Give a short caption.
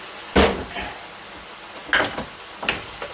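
Onion, tomato and diced fish simmering in olive oil in a frying pan, a faint steady sizzle. Scattered sharp clicks and knocks break through it.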